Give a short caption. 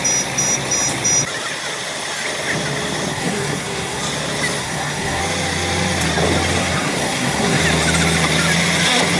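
Concrete mixer truck's diesel engine running, its low hum stepping up and down in pitch several times.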